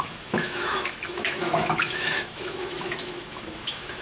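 A whisk stirring a creamy sauce in a skillet: wet swishing with quick, irregular clicks of the whisk against the pan. The sour cream is being whisked into the sauce to work out the lumps.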